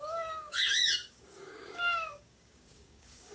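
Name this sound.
cat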